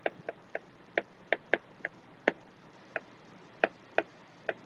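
Stylus tip tapping and clicking on an iPad's glass screen while handwriting: about a dozen faint, sharp ticks at uneven intervals.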